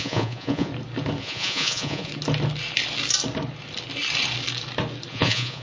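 Roasted gram (pottukadalai) being poured from a steel bowl into jaggery syrup in a kadai and stirred in with a spoon: several short bursts of scraping and clattering of the grains and spoon against the pan.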